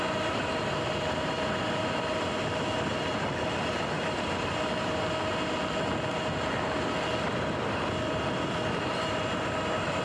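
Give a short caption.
Sur-Ron electric dirt bike cruising.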